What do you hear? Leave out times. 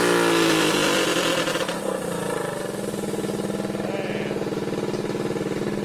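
Tillotson 225 Stage 4 single-cylinder four-stroke go-kart engine making a wide-open-throttle pull on an inertia dyno.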